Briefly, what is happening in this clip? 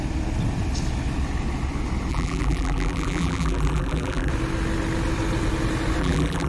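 Heavy diesel engines of a truck-mounted concrete boom pump and Mercedes-Benz concrete mixer trucks running steadily close by while concrete is pumped, with a constant low rumble and a steady droning hum.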